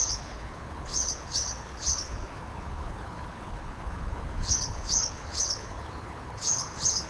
Swaythling, Southampton, UK - 056 Birds, phone signals, traffic